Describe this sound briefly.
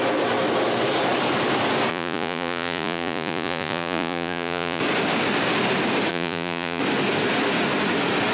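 A diesel-hauled grain train running through at speed.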